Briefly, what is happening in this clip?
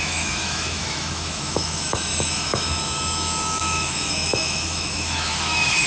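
A steady low electrical hum with hiss runs throughout.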